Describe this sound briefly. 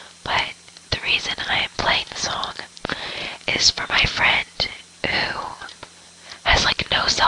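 A person whispering in short phrases with brief pauses between them.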